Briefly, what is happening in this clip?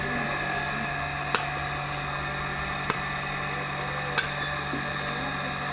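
Hatchet chopping kindling held on a wooden stump.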